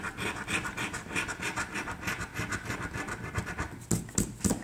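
Scratch-off lottery ticket being scratched: rapid, repeated short scraping strokes across the ticket's coating, with a few louder strokes about four seconds in.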